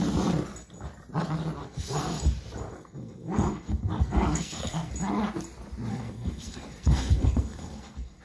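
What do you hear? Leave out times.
A puppy play-growling over a tug toy with a bigger dog, in a long run of short growls broken by brief pauses.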